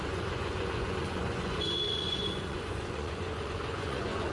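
John Deere 5310 tractor's three-cylinder diesel engine idling steadily. About two seconds in, a brief high-pitched squeal with a hiss lasts about a second.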